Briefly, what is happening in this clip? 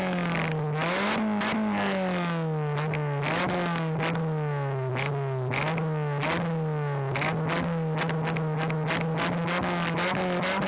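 Fifth-generation Honda Prelude's exhaust, recorded at its large aftermarket-style tip, as the engine is revved in repeated blips.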